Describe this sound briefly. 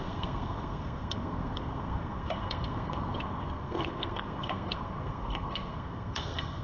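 Scattered light clicks and ticks at irregular intervals as an oiler with a red flexible spout is handled at the SU carburettor's dashpot, topping it up with SAE 20 oil; a few clicks stand out louder over a faint steady room background.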